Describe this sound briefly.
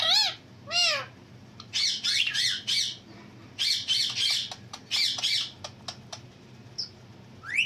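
Rose-ringed parakeet (Indian ringneck) calling in several loud bursts of arching, squawky calls that mimic a cat's meow, with short rising whistles and runs of rapid clicking chatter between them.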